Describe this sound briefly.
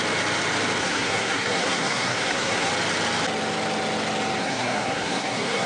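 Snowmobile engine running steadily under way while towing a sled.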